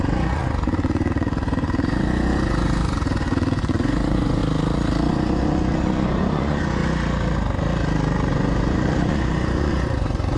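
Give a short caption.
Suzuki motocross bike engine running hard while being ridden, its note rising and falling as the throttle opens and closes.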